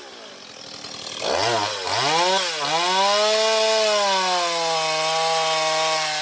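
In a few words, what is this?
chainsaw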